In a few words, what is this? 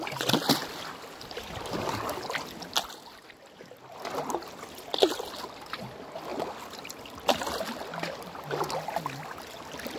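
canoe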